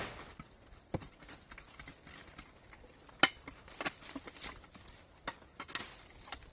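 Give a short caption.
Dry twigs and forest leaf litter being handled and cleared by hand.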